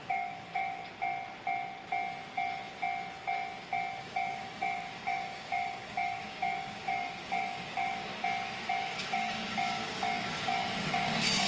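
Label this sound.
crossing bell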